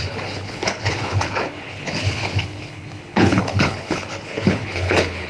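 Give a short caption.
Cardboard box and plastic wrapping crinkling and rustling as a vegetable chopper is unpacked by hand.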